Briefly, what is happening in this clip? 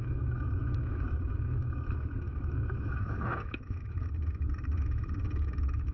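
Wind buffeting the microphone of an action camera on a moving bicycle: a loud, steady low rumble. A few sharp knocks come through.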